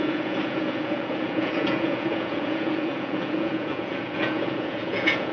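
Plastic recycling machinery running with a steady drone, with a few sharp clicks about one and a half seconds in and twice near the end.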